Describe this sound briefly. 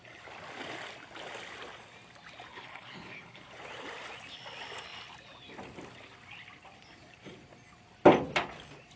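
Scattered knocks and clanks from an old aluminum boat hull being worked loose and shifted in a pickup truck bed, with splashing from wading in shallow water.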